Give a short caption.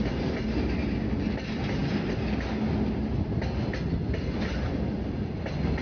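Freight train of tank wagons rolling past: a steady loud rumble and rattle of the wagons, with repeated clicks as the wheels run over rail joints.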